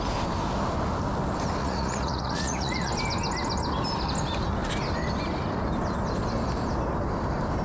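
Small birds singing and chirping over a steady low background rumble, with a fast run of repeated high notes about two to three seconds in.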